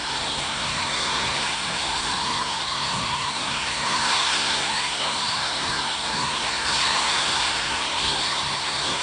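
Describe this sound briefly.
Water jet from a garden-hose spray gun, its foam reservoir removed and the tap open wide, hissing steadily onto a car's bodywork as the car is rinsed.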